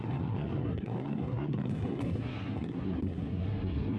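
Fireworks display: aerial shells bursting in a dense, unbroken string of bangs and crackles.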